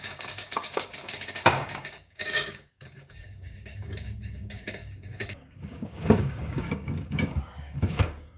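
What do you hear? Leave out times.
Small metal hardware clinking and rattling in several short bursts of quick sharp clicks, from handling parts while setting up a manual tire changer on a motorcycle wheel hub.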